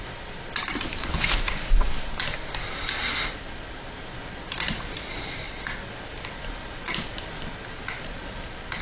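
Scattered clicks of a computer mouse at a desk, roughly one a second, with one loud dull thump about one and a half seconds in.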